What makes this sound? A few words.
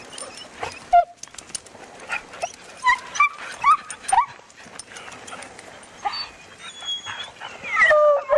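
dog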